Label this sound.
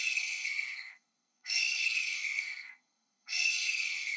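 hawk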